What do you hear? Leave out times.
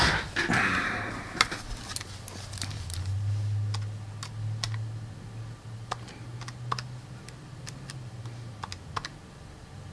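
Keys being typed in faint, irregular clicks, as when values are keyed in to work out a result.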